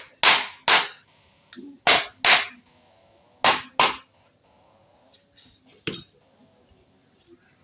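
Sharp blows struck with a hand tool on the pulley end of a Mitsubishi Minicab engine being dismantled, metal ringing briefly after each. Three quick strikes, then two pairs, then a lighter knock about six seconds in.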